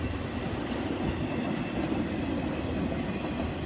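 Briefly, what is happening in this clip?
Intermodal freight train's container well cars and trailer-carrying spine cars rolling past: a steady rumble of steel wheels on the rails with clickety-clack over the joints and faint high wheel squeals now and then.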